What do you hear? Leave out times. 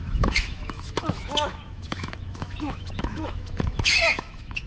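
Tennis on an outdoor hard court: scattered sharp knocks of racket strikes, ball bounces and footsteps, with voices in the background.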